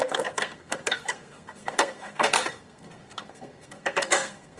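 Hard plastic battery cover of a Pride Jazzy Air power chair being pushed down and seated over the battery casing: a series of irregular plastic knocks and clicks with handling scrapes between, the strongest near the start, about two seconds in and near the end.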